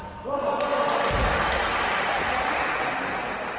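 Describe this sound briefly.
A basketball bouncing on a wooden sports-hall floor in a run of repeated thuds, with voices calling out and ringing through the large hall.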